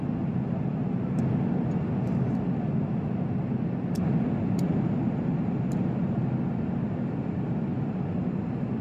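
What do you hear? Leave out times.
Steady low drone of an airliner cabin, engine and air-flow noise.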